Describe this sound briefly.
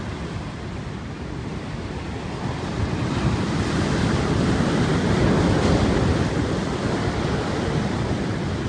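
Sea waves breaking against rocks and churning into foam around them.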